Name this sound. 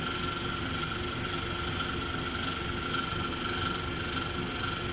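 machine hum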